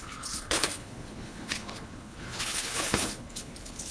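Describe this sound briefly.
Loose coins, pennies among them, clinking in scattered small clicks as they are counted out into a cupped hand.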